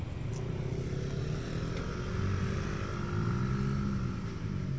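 Road traffic: a steady low engine rumble, with a motor vehicle passing close by about three to four seconds in, its engine note rising and then falling.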